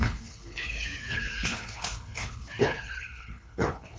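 Baby macaque giving two long, high, slightly falling coo calls, one after the other, with a few short clicks in between.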